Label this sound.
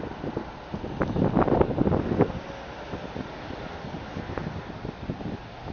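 road traffic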